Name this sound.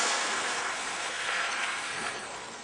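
waves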